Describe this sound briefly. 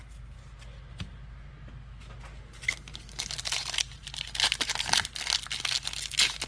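A trading card pack's wrapper being torn open and crinkled by hand.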